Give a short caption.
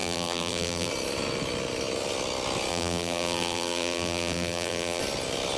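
Chainsaw running continuously while cutting into the trunk of a dead tree, its pitch wavering as the chain bites.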